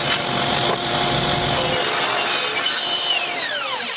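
Delta table saw ripping a 2x4 to width, with a cutting rumble under the steady motor whine for the first two seconds. About three seconds in the saw is switched off and the whine falls steadily in pitch as the blade spins down.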